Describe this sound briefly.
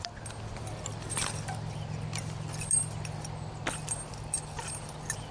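Scattered sharp clicks and light metallic jingling from a baitcasting rod and reel being worked while a small bass is fought at the bank, over a faint steady low hum.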